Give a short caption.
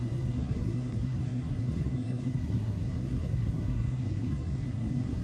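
Cabin noise of a high-wing Cessna in level flight: a steady, low engine and airflow drone with a faint steady high tone over it.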